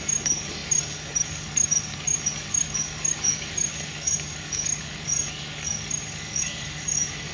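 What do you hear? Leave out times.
Rainforest insect calling.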